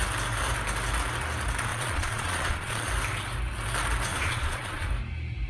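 Numbered balls tumbling and rattling in a hand-turned wire bingo cage as it is spun for a draw. The rattle is steady and stops near the end.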